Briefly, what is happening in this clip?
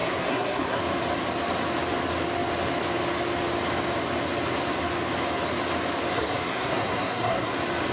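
Concrete boom pump truck's diesel engine running steadily, with a steady whine over the engine noise.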